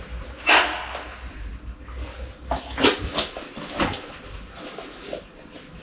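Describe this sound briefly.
Clicks and knocks from a Husqvarna 40 chainsaw being handled on a concrete floor.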